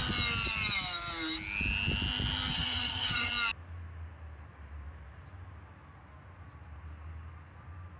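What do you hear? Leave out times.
Corded rotary tool with a wire wheel brushing rust off a rusty steel rake head: a scratchy, high whir whose motor pitch rises and falls again and again as the wheel is pressed on and eased off.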